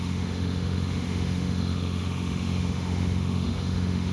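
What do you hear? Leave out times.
Motorboat engine running steadily with a low, even drone.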